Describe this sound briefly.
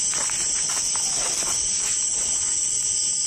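Steady, high-pitched chorus of night insects in tropical forest.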